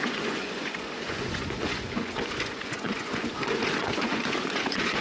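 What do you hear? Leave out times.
Electric mountain bike moving over stony, gravelly trail: tyres crunching on loose rock, with many irregular clicks and knocks from stones and the rattling bike.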